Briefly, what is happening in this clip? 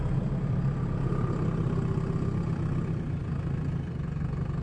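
JCB 3DX Eco Xcellence backhoe loader's four-cylinder diesel engine running steadily, heard from inside the cab.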